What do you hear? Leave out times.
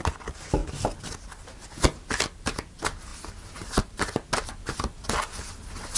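A deck of tarot cards being shuffled by hand: a continuous run of quick, irregular papery clicks and slaps as the cards slide and knock together.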